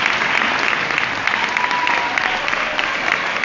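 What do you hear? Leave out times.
Audience applauding.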